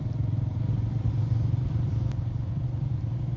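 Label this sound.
motorcycle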